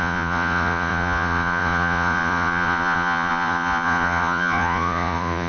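Heavy rain hissing steadily, with an emergency vehicle's siren sounding through it; its short rising sweeps stand out near the end.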